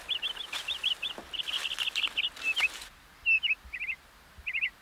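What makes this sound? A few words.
bird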